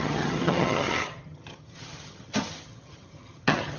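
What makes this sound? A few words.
wallpaper scraping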